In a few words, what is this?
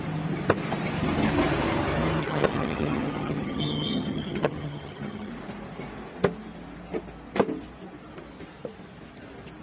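knife chopping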